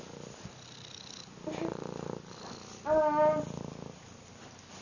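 Domestic tabby cat purring close to the microphone, a low, fine rattling rumble that comes in stretches. A short high-pitched vocal sound rises above it about three seconds in.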